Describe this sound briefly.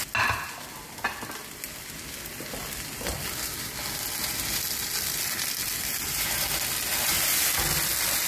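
Scrambled eggs sizzling in a hot nonstick frying pan while a silicone spatula stirs and scrapes them.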